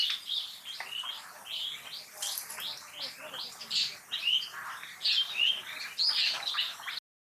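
Small birds chirping, many short high calls overlapping several times a second; the sound cuts off abruptly near the end.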